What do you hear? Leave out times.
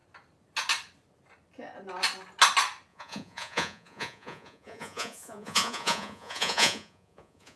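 Crockery and kitchen utensils being handled on a counter: scattered clinks and knocks.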